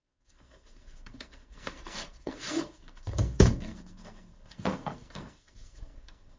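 Handling of a Panini Flawless aluminium briefcase-style box: its cardboard sleeve slid off and the metal case set and moved on the table, with a run of knocks and clicks, the loudest thump about three and a half seconds in.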